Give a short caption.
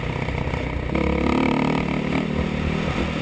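Single-cylinder four-stroke enduro motorcycle engine riding a rough dirt trail, its revs rising and falling as the throttle opens and closes.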